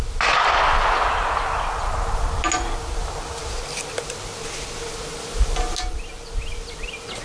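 Outdoor ambience with a steady insect buzz. About half a second in there is a sudden loud burst that fades away over a couple of seconds. A few light clicks follow as small metal muzzle-device parts are set down on a concrete bench.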